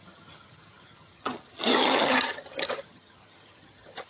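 Several clear plastic fountain pens gathered up and slid across a wooden tabletop: a light knock about one and a half seconds in, then a half-second rubbing scrape, then a single click.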